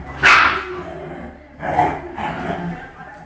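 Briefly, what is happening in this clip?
Two young Dogo Argentino dogs scuffling and barking, a run of short, sharp barks and yips.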